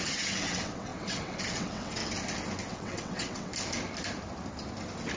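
Small toy car pushed back and forth on a marble floor, its wheels and gears making faint scraping and clicking, loudest about half a second in.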